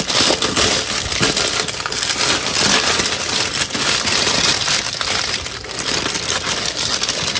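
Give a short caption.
Thin paper bagel wrapper being unwrapped and handled.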